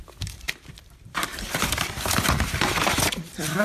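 Paper rustling and crinkling as printed tickets are picked up and handled, dense and crackly for about two seconds in the middle.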